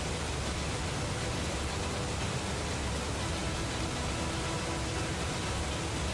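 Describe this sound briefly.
Steady, loud rush of floodwater pouring through a broken wooden dam, with a deep rumble underneath.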